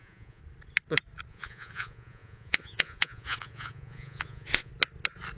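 Steel screwdriver tip picking and scraping at rock around an embedded gemstone, giving a string of sharp, irregular clicks and scratches over a low steady rumble.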